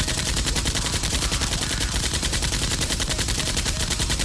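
Sustained burst of automatic gunfire, a fast, even string of heavy shots many times a second with no break.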